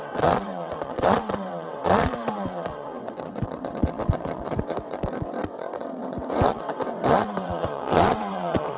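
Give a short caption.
Home-built 550cc four-cylinder two-stroke engine made from Kawasaki S1 parts, running on open carburettors and unsilenced header pipes. It catches straight away on its first start.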